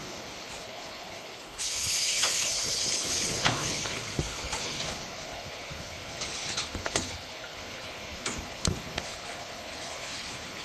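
A stopped electric commuter train's compressed-air system letting out a loud hiss for about three seconds, starting about one and a half seconds in. A shorter hiss follows, then a few sharp clicks and knocks.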